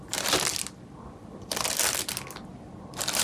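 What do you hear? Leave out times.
Hand work on plastic model-kit parts.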